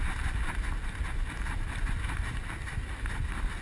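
Rumbling and rustling from a GoPro camera strapped to a running puppy, jostled with every stride, with a stream of light, irregular taps.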